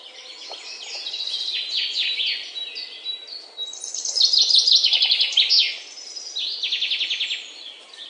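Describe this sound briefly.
A songbird singing.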